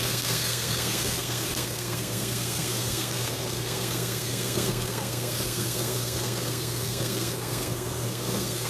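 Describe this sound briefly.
Diced onion, shiitake mushrooms and zucchini frying in a stainless steel pan, with a steady sizzle and a steady low hum underneath.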